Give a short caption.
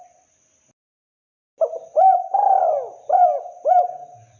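Spotted dove cooing: four phrases, each a quick run of several coos that rise and fall, with short pauses between them.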